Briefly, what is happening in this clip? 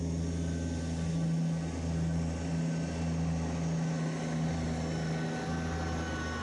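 Kubota BX1870 compact tractor's three-cylinder diesel engine running steadily as it plows snow.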